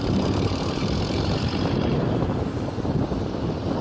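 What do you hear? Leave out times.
Cessna 208 Caravan single-engine turboprop taxiing, its propeller and turbine giving a steady droning hum.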